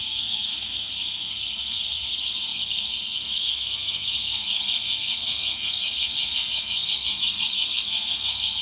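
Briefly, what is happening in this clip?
Recorded bear cicada (kumazemi) call played back through the small speaker of a SO-TA cicada-sound gachapon keychain.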